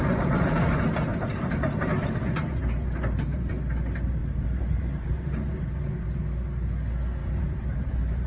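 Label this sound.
excavator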